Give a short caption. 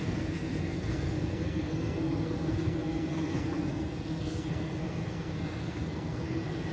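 Cars of a long intermodal freight train, double-stack container well cars and trailer flatcars, rolling past close by: a steady, loud noise of steel wheels running on the rails.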